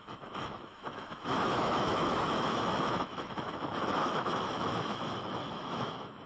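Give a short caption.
Strong wind buffeting the microphone in heavy rain, a steady rushing noise.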